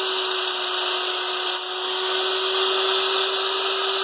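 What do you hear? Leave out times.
A 1968 Japanese 100 V electric sheet-metal shear test-run in the hand with nothing to cut.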